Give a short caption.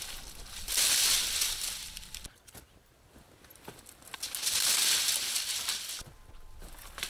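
Dry, dead plant stalks rustling and crackling as an armful is handled and dropped onto a brush pile.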